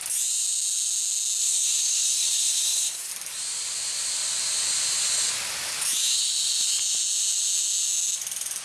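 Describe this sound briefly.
Cicadas shrilling in a forest, in cycles.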